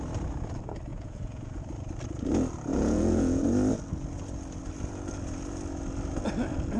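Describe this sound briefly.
Beta Xtrainer two-stroke dirt bike engine running under way on trail.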